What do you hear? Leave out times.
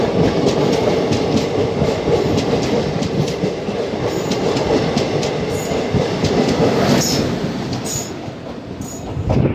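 Two passenger trains crossing at speed on adjacent tracks, heard from the open doorway of a coach of one of them: a loud, steady rush of steel wheels on rails with rapid clickety-clack as the wheels cross rail joints.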